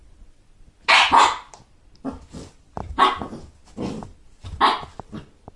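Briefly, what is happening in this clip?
Siberian husky puppy barking in short play barks at a frisbee.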